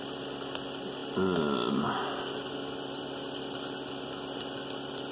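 Steady low electrical hum over a background hiss. A brief murmured vocal sound comes about one and a half seconds in, and there are a couple of faint clicks.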